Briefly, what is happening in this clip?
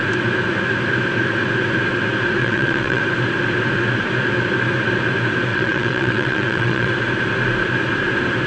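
Steady cockpit noise of a Learjet 35A in high-altitude cruise: rushing airflow over the cockpit and the hum of its two rear-mounted Garrett TFE731 turbofans, with a steady high tone running through it.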